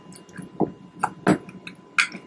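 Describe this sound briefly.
Wooden tamper pressing soft mango pieces down into a glass mason jar: irregular wet squishing with a few sharp knocks, about four of them louder than the rest.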